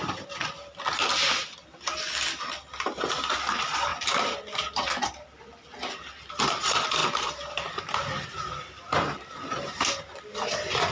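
Scattered light plastic clicks and clatter as 9-watt LED bulbs are taken from their cardboard cartons and fitted into and out of a plastic socket test board, with some rustling of the packaging.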